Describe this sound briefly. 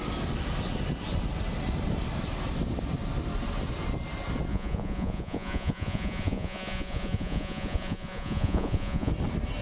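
Street traffic heard from an open vehicle on the move: a steady rumble of road and wind noise.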